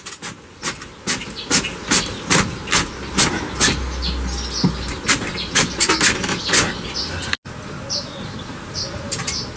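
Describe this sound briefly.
Repeated sharp clicks and taps.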